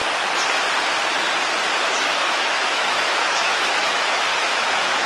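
Steady hiss of surf breaking on a beach, even and unchanging.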